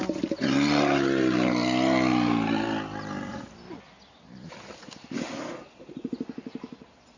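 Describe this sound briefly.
A brown bear and a large dog confronting each other: loud roaring and growling.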